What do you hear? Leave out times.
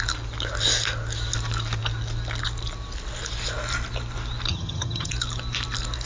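Close-miked chewing of a mouthful of spicy fried flat rice noodles (kwetiau goreng), with many short sharp clicks scattered throughout, over a faint steady low hum.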